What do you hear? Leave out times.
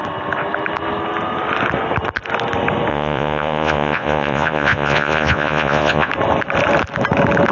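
Electric dirt bike's motor whining as it accelerates.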